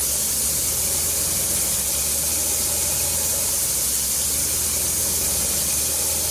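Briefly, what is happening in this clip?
Stallion truck-mounted PDTHR-200 water-well drilling rig running while drilling: a steady engine drone under a strong, even hiss that does not change.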